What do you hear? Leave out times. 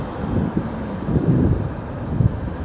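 Wind rushing over the microphone of a camera mounted on a moving bicycle, with passing road traffic.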